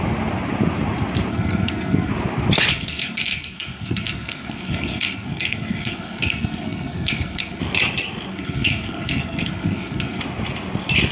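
Metal Beyblade spinning tops in a plastic dish: a steady spinning whir, one loud clack about two and a half seconds in, then a run of sharp metallic clicks as two tops strike each other.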